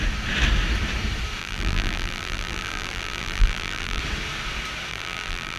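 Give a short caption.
Wind buffeting the microphone over a steady machinery drone with a faint high whine, on an offshore oil platform.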